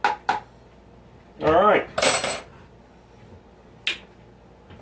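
A utensil clicking quickly against a plastic mixing bowl while stirring a thick sauce, about four taps a second, stopping about half a second in. A short voice sound and a brief hiss follow, then a single click about four seconds in as a ketchup bottle's cap is worked open.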